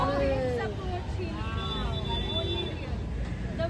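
Several people's voices talking and calling out over one another, with one drawn-out call in the middle, over a steady low background rumble.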